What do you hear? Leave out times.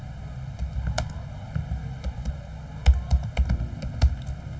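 Typing on a computer keyboard: irregular key clicks.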